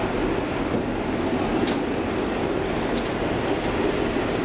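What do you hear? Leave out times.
Opicina tramcar running along its track, heard from inside the driver's cab: a steady rumble of wheels on rail.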